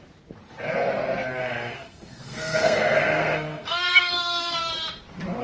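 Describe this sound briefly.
Sheep bleating: a series of separate calls one after another.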